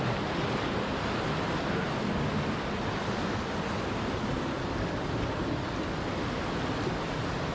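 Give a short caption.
Swollen river in spate: floodwater rushing and churning over rock close to the microphone, a loud steady rushing noise.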